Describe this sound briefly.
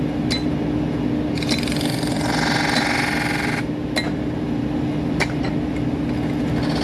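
A track machine's engine running steadily close by, with a constant hum.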